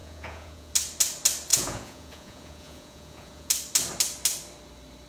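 Gas range burner's spark igniter ticking as the burner is lit, in two runs of about four quick clicks each, about four a second.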